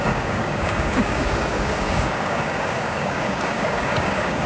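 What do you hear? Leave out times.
Steady rush of water and wind from a sailboat under way under sail, even in level throughout, with small scattered peaks.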